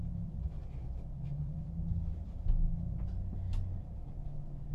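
Trading cards being handled and set down on a tabletop: a few faint rustles and light ticks over a low steady hum.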